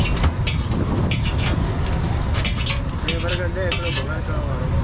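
A steel knife repeatedly clinking and scraping against a large flat griddle as burgers are cut on it, in short irregular strokes, over a steady low rumble and faint background voices.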